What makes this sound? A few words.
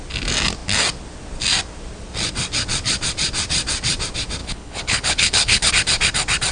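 nail file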